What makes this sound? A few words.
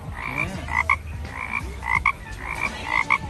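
frog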